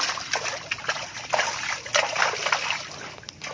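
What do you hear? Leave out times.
Water sloshing and splashing inside a netted fish pen.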